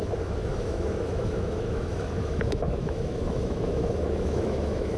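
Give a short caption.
Steady low rumble from riding a bicycle over stone paving: tyre noise and wind on the microphone, unchanging in level throughout.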